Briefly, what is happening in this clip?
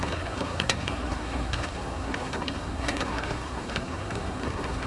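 Steady light rain.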